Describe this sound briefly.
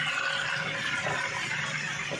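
Sesame-coated chicken pieces deep-frying in hot oil in a karahi: a steady sizzle and bubbling throughout.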